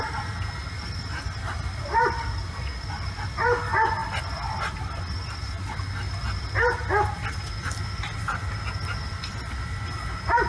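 German Shepherd dog giving short high-pitched whining yelps, in about five quick bursts of two or three notes each.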